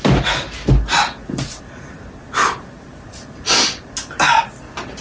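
Handling of a hard red storage case for a hair dryer: a thump about a third of a second in as it is set down or closed, then a few softer knocks and short breathy puffs.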